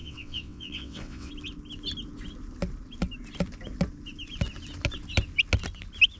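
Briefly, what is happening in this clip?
A brood of baby chicks peeping constantly, with many short high peeps overlapping one another. Scattered sharp taps and knocks run through it, and a low steady hum sits underneath.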